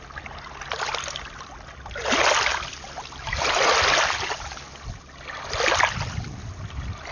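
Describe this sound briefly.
Small waves lapping against rocks at a lake shore.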